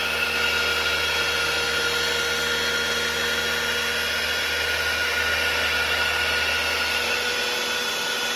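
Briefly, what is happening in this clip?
Electric car polisher with a foam pad running steadily as it buffs polish into car paint, a constant motor whine that swells slightly now and then as the pad is worked over the panel.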